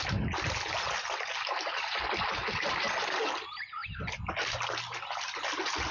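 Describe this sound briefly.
Running water washing mud off a plastic toy gun.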